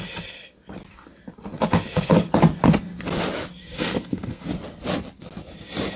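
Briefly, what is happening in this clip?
Packing tape on a cardboard box being cut with a knife and torn away, with crinkling and scraping of cardboard as the flaps are worked open. Irregular knocks of the box against the table.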